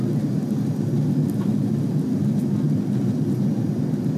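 Steady low rumble inside an Airbus A330's passenger cabin in flight: engine and airflow noise heard from a window seat.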